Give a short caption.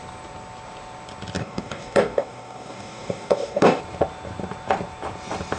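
Irregular small clicks and taps of a phone's screen assembly, small parts and a tool being handled and set down on a tabletop, a few of them sharper than the rest. A faint steady high hum runs underneath.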